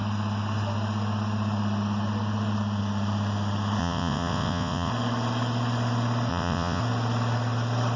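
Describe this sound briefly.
Oliver 77 Row Crop tractor's six-cylinder engine running steadily under load as it pulls a weight-transfer sled.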